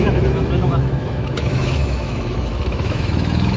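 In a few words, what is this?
truck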